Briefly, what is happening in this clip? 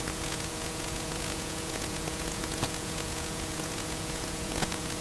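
Blank analog videotape playing: a steady hiss with a hum of several tones, broken by scattered clicks and crackles.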